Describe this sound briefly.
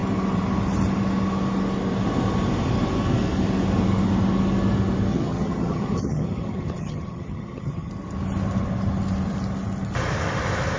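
John Deere CS690 cotton picker's diesel engine running up close with a steady hum and a few light clicks.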